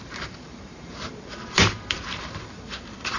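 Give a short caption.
Fingers squishing and poking slime, making sharp crackling and popping clicks at irregular intervals. It begins with glossy gold slime being pressed.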